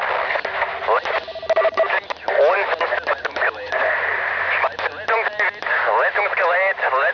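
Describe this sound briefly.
A voice coming over a two-way radio, thin and tinny, with hiss between the phrases.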